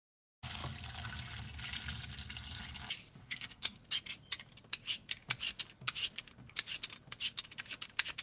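A tap runs for about two and a half seconds. Then a vegetable peeler scrapes the skin off a pointed gourd (potol) in quick rasping strokes, several a second, lifting only the thin outer layer.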